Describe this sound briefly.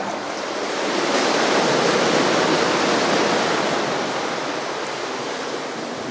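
Sea water surging and washing inside a sea cave.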